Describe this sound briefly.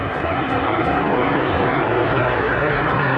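The six D-18T turbofan engines of the Antonov An-225 Mriya running loudly on the runway as a steady rushing jet noise.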